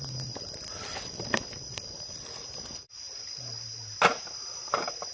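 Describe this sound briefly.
Steady high-pitched insect drone with scattered light clicks and knocks.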